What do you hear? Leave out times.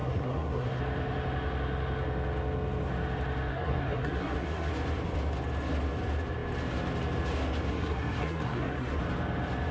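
County tractor's engine running steadily under load, heard from inside the cab, with the Twose flail hedge cutter's head spinning and chopping through hedge branches.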